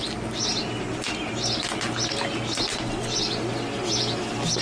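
A small bird chirping repeatedly in short, evenly spaced chirps, with a few sharp clicks in the middle and a steady low hum underneath.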